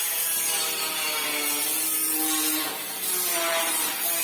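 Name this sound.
angle grinder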